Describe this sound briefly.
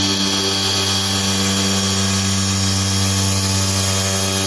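Ryobi cordless dual-action polisher running steadily while cutting car paint with compound, a constant motor whine that swells slightly in loudness now and then.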